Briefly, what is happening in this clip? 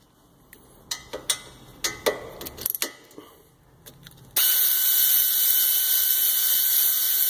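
Pneumatic air ratchet with a 7 mm hex bit running to unscrew the brake caliper bolts.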